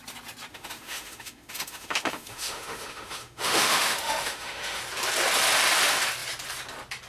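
A cardboard shipping box being opened: a few clicks and scrapes as the flaps are worked open, then crumpled brown kraft packing paper rustling loudly for about three seconds as it is pulled out of the box.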